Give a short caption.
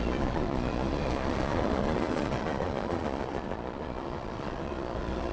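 A BNSF diesel freight train passing, with steady rumbling and clattering wheels.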